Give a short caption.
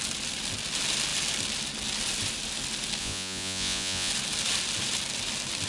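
Heavy rain pelting a moving car, heard from inside the cabin, steady throughout over a low hum of road and engine.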